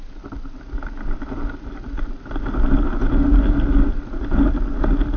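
Muffled sound of creek water recorded underwater: a low rumble with scattered clicks and taps, getting louder about two and a half seconds in.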